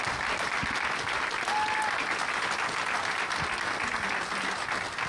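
Congregation applauding, a dense patter of many hands clapping that slowly fades toward the end.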